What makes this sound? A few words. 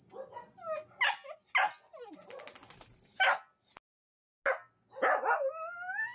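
dog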